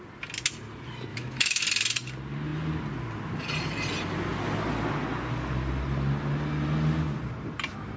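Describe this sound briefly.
Hi-Lift farm jack being worked on its steel bar: scattered metallic clicks and two short rattling clatters.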